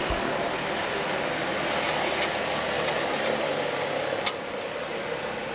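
Light metallic clicks and clinks from a hand tool being worked into an aircraft alternator's fitting, over a steady background hum. The sharpest click comes about four and a half seconds in.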